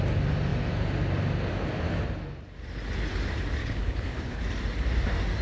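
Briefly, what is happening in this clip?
Steady outdoor street ambience.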